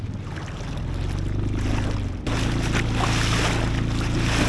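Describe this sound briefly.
A boat's motor hums steadily at a constant pitch under a hiss of wind and water.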